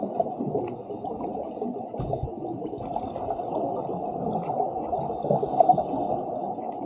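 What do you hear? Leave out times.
Underwater sound of scuba divers breathing through their regulators.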